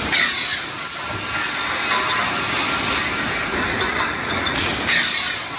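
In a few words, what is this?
friction saw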